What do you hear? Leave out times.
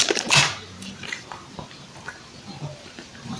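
A Shih Tzu crunching a cracker.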